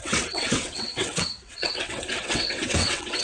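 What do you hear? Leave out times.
Plastic barrel filled with tomatoes in brine being shaken and rocked with its lid clamped on: irregular sharp knocks and clunks of the barrel and its contents.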